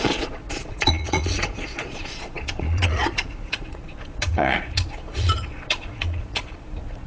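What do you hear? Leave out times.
A man eating with a metal spoon and chopsticks: scattered sharp clicks and clinks of the utensils against ceramic bowls, between wet chewing mouth sounds.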